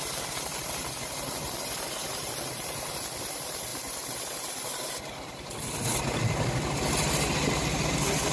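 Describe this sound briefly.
Homemade bandsaw sawmill running as it saws through old teak, a steady machine drone with the blade cutting. The tone shifts abruptly a few times.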